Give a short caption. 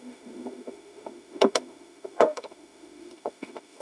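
Scattered sharp clicks and taps.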